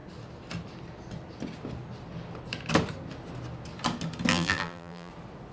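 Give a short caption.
Sharp plastic clicks and knocks as cable connectors are unplugged from an LCD TV's power-supply board and the board is worked loose from the sheet-metal chassis.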